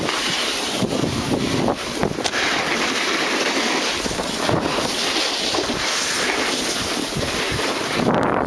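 Wind buffeting the microphone of a camera carried down a ski slope at speed, mixed with the steady hiss of edges sliding over packed snow.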